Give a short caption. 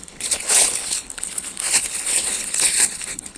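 Footsteps crunching through a thick layer of dry fallen leaves, an irregular run of crisp crackling steps at a walking pace.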